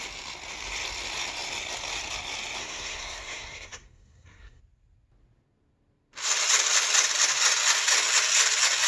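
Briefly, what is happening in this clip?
Small high-speed electric hobby motor driving a 3D-printed plastic gearbox and walking-leg linkage, a steady whir with the plastic gears and joints rattling fast.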